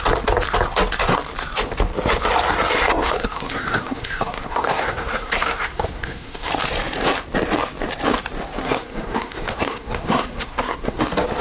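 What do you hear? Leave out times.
Close-miked crunching of a frozen ice cake.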